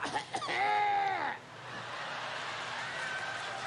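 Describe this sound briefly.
A stand-up comedian's voice making exaggerated, drawn-out coughing and hacking noises, acting out someone coughing without covering their mouth.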